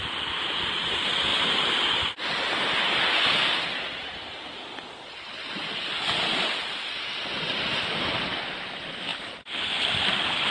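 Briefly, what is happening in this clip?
Surf on a sandy beach.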